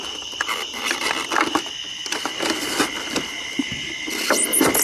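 A cardboard box and its plastic packaging insert being handled and rummaged through: a run of light clicks, taps and rustles, with louder plastic crinkling near the end. A steady high-pitched chorus of crickets runs underneath.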